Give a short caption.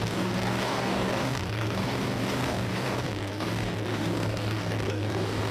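Mandella long-deck boat's engine running under way, over a steady rush of wind and water.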